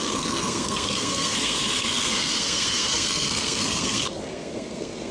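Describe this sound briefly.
Fish fillets sizzling and bubbling as they deep-fry in hot oil in a steel pan on a small camp stove, a dense loud hiss that fills most of the stretch.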